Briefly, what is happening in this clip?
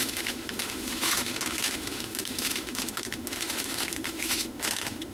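Clear plastic bag crinkling and rustling as packets of diamond painting drills are handled and pulled out of it.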